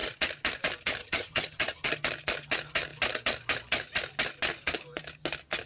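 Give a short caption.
Wire whisk beating egg whites by hand in a plastic tub.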